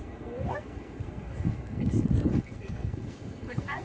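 Wind buffeting the microphone, a low rumble that swells strongest about halfway through. Over it, distant human voices: a brief rising cry near the start and another short vocal burst at the very end.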